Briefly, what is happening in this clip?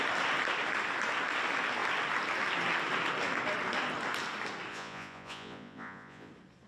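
Audience applauding.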